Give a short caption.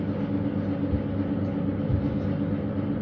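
Steady low hum of an electric household appliance running, with a few short light clinks of plates and spoons as people eat.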